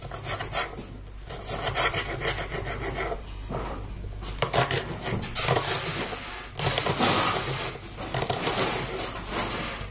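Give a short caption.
Kitchen knife cutting vegetables on a wooden cutting board, with a run of irregular slicing and scraping strokes.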